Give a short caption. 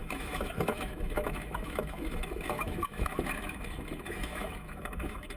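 Water splashing and rushing along the hull of a small sailing dinghy under way, with wind rumbling on the microphone.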